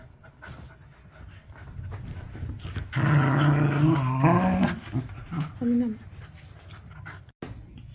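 A small white long-haired dog making a drawn-out vocal sound about three seconds in, lasting a second and a half and rising in pitch at the end, with a shorter call about two seconds later.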